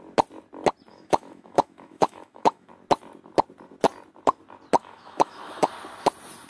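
Sharp, evenly spaced clicks, a little over two a second, with a soft rushing hiss swelling about four and a half seconds in and fading near the end.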